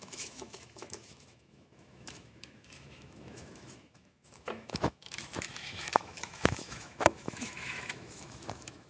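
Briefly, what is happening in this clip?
Hands handling a thermocol (polystyrene) flower while winding satin ribbon round its stem: soft crinkling and rubbing with scattered small clicks.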